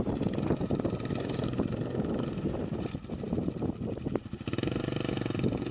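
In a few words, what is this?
quad engine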